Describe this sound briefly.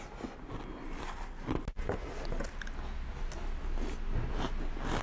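Close-miked crunching of shaved ice being bitten and chewed, in irregular crisp crunches, over a steady low hum.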